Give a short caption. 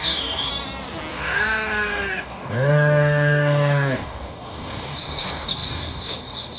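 Zwartbles ewes bleating for their morning feed: four long, deep, steady bleats, the third fainter.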